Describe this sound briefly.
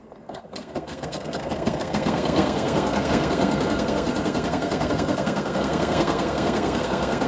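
Brother PE800 embroidery machine stitching: a few clicks.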